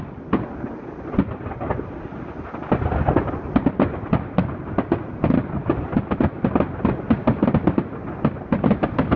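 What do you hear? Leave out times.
Aerial fireworks bursting.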